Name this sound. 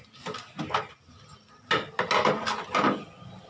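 tv back cover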